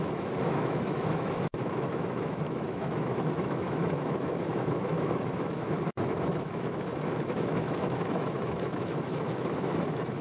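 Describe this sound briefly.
Muddy floodwater cascading over a stepped weir, a steady continuous rush of falling and churning water.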